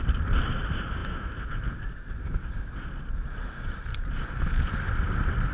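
Rough sea rushing and breaking in a sailboat's wake, a steady hiss, with wind buffeting the microphone in a gusty low rumble.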